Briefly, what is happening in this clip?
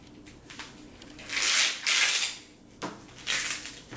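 A strap being fitted onto a small handheld cold-and-heat therapy device: several short rustling, scraping bursts of handling.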